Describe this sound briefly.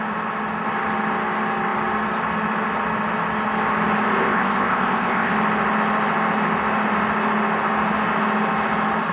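Diesel engine of a Doosan 500LCV excavator running steadily at idle, with a steady hum.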